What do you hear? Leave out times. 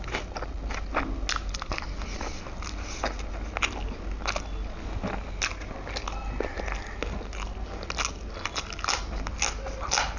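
A person chewing and biting pieces of tandoori roti dipped in dal makhani, close to the microphone: a steady run of sharp clicks and crackles with a few louder snaps.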